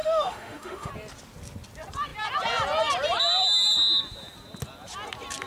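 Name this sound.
whistle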